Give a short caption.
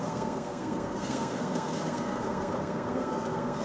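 A steady mechanical hum: a noisy rumble with several held tones under it, unchanging throughout.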